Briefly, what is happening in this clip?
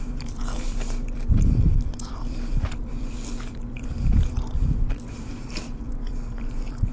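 Close-miked chewing and crunching of a Korean corn dog's crispy coating, with many small crackles and mouth clicks.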